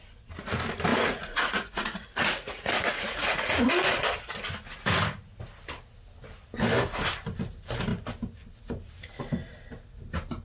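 Hands pushing bean seeds into potting compost in small plastic pots: bursts of rustling and scraping of compost against plastic, with a few light clicks as the pots are handled near the end.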